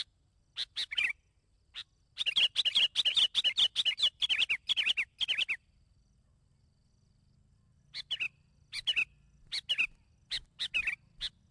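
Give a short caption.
Sooty-headed bulbul singing: a few short chirps.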